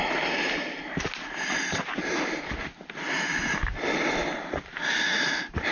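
A person's heavy breathing from the exertion of climbing uphill, loud breaths about once a second, with one sharp click about a second in.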